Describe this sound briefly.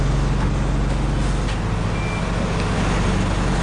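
Alexander Dennis Enviro200 single-decker bus heard from inside the saloon: its diesel engine idles at a stop.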